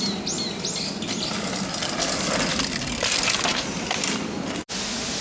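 A mountain bike passing close on a dirt forest trail, its tyres on the dirt loudest about three seconds in. A bird calls three times near the start over a steady outdoor background.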